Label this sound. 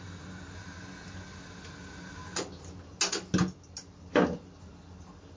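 handling noise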